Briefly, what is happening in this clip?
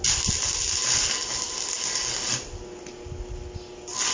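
Electric arc welding on a 2.5-inch steel pipe.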